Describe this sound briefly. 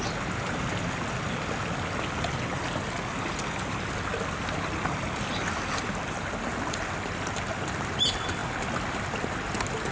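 Shallow river water running steadily over stones.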